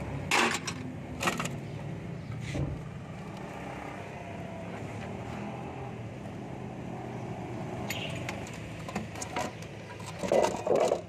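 Metal clinks and clanks from a Canter truck engine being dismantled: two sharp clanks in the first couple of seconds, then a cluster of louder clanks near the end as the clutch disc is pulled off the flywheel.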